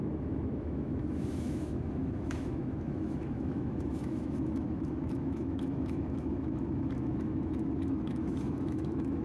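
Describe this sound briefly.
Domestic cat licking a lickable paste treat out of a small glass cup.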